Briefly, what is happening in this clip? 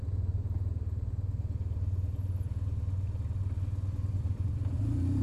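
BMW GS motorcycle's boxer-twin engine running on the road, its note rising and falling several times with the throttle.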